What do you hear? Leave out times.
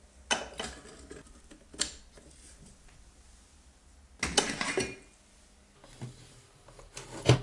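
Small metal tools and parts clinking and knocking on a watchmaker's workbench: about six separate taps and short rattles.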